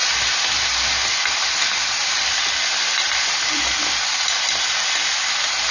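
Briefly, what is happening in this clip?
Minced meat and chopped onions frying in a nonstick pan.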